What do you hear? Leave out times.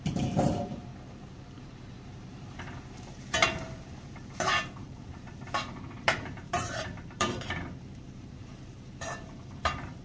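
Metal kitchen utensil knocking and scraping against cookware.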